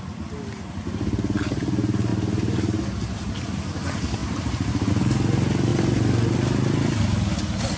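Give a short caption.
A small engine, likely a motorcycle, running steadily at a nearly constant pitch.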